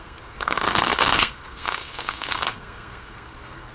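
A deck of tarot cards being shuffled in two quick bouts, the first louder than the second.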